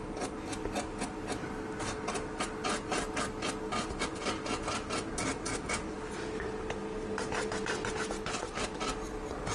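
Small paintbrush dry-brushing paint over a rough plaster model rock: rapid, scratchy strokes of the bristles, several a second, over a faint steady hum.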